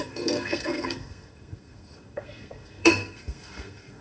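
Sodium thiosulfate solution poured from a glass beaker into an insulated batch reactor vessel, the liquid sound ending about half a second in. A single knock follows about two and a half seconds in.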